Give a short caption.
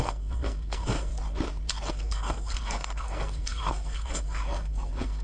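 Frosted yellow ice being bitten and chewed: a dense, irregular run of sharp cracks and crunches.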